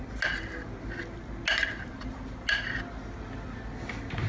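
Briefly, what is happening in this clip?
A utensil clinking against the bowl and the metal loaf pan while batter is scraped out into the pan.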